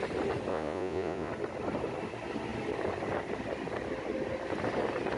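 Steady rumble of a vehicle driving along a rough dirt road, engine and road noise mixed with wind buffeting the microphone.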